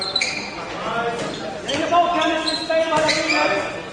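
Handball being bounced on a sports-hall floor amid players' shouts and calls, echoing in the hall.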